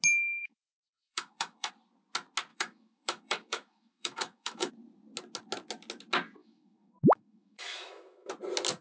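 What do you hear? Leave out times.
Small magnetic balls clicking and clattering as they are snapped together and pulled apart by hand.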